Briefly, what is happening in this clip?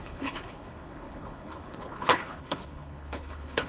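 Hand-tool work on a motorcycle exhaust.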